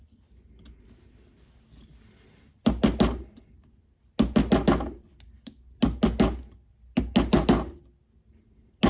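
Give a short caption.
A small locksmith hammer taps a punch held on the top of a brass Emhart mortise cylinder, working the cap strip into place.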